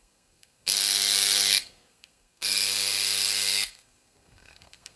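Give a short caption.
Vintage Soviet mains-powered electric gas-stove lighter arcing across its spark gap in repeated bursts, about fifteen times.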